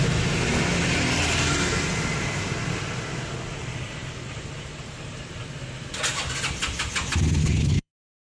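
A motorcycle engine running steadily, with a quick run of clicks about six seconds in and a louder low rumble just before the sound cuts off abruptly.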